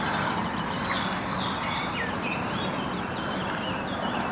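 Small birds singing, a run of short chirps and quick warbling notes, over a steady background hiss.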